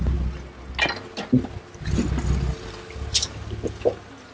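Wind buffeting the microphone as a low, uneven rumble that swells and fades, with a few light knocks and clicks on a boat's deck.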